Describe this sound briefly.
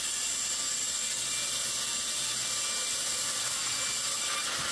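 Large sawmill band saw running steadily, a loud even whirr and hiss, with a few sharp knocks from the log carriage and timber.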